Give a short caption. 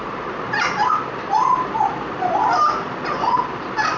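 African grey parrot giving a quick string of short chattering calls, squawks and clicks, one after another.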